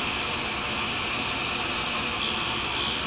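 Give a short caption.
Tool and cutter grinder grinding the carbide tip of a boring bar: a steady grinding hiss.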